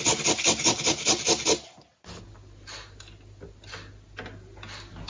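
Carrot grated by hand on a flat metal grater: quick rasping strokes, about five a second, stopping about one and a half seconds in. After that come faint taps and rustles of grated carrot being gathered off a plastic chopping board, over a low steady hum.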